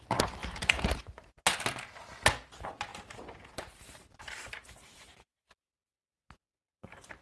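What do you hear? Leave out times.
Paper trimmer cutting printed card tags apart: an irregular run of clicks and knocks as the sheet is set in place and the cutter worked, with short scratchy cutting stretches between them.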